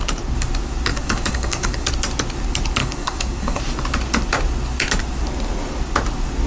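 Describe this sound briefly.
Typing on a computer keyboard: irregular runs of keystrokes.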